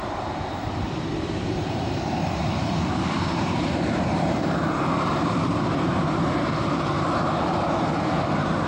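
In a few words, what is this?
jet engine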